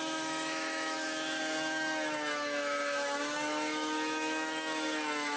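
Makita 312 electric beam planer running under load as it is pushed along a rough 8x8 timber, cutting a pass with a steady whine. The whine dips slightly in pitch twice.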